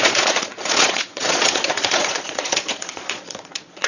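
Plastic snack bag crinkling as it is pulled open and a hand reaches inside: a dense crackle, loudest in the first half and thinning out toward the end.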